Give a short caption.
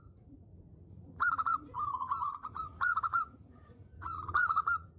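Zebra dove (local perkutut) singing vigorously: loud phrases of quick, staccato cooing notes, repeated over and over with short pauses between them.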